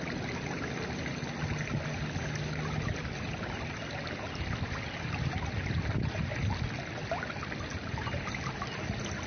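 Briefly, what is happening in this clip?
Shallow creek water trickling and rippling steadily over rocks.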